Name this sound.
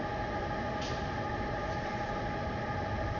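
machine hum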